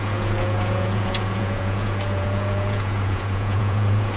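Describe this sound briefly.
Turbocharged Nissan Micra engine heard from inside the cabin, running at steady revs as a low drone, with tyre and road noise and a few faint clicks.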